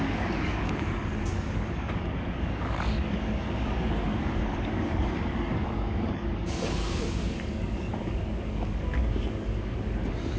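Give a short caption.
Idling engine of a compressed-natural-gas city bus, a steady low rumble.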